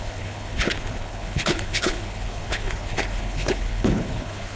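Medicine-coated koi feed pellets being tossed and shaken by hand in a plastic bucket. They rattle in short, irregular bursts, about seven in all.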